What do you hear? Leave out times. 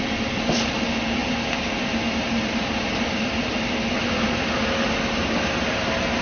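Fadal VMC 15-XT vertical machining center running under power: a steady electrical hum with a constant tone. A faint whine rises and falls in places as the table axes are jogged from the control's handwheel.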